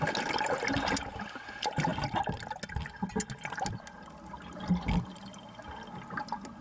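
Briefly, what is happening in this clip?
Seawater sloshing and bubbling around a camera at the surface.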